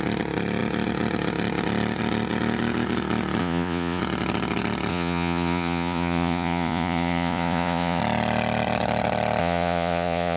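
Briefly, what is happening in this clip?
Garden tractor engine running hard under load while pulling a weight-transfer sled.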